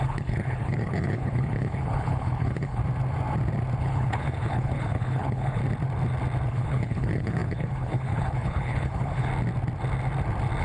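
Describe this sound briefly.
Steady wind rush and low rumble over a camera microphone on a road bike descending fast.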